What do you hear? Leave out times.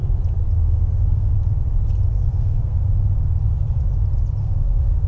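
Steady low rumble of wind buffeting the camera microphone, with a few faint high ticks over it.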